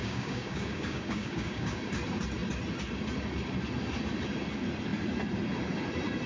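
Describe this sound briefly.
Freight train of tank cars rolling past close by: a steady, loud rumble of steel wheels on the rails, with a rapid run of clicks as the wheels cross rail joints.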